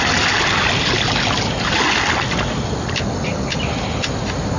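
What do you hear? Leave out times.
A long pole plunged and stirred in shallow, muddy canal water.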